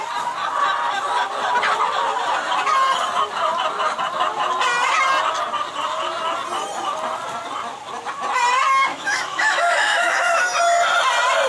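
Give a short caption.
A flock of hens and roosters clucking continuously.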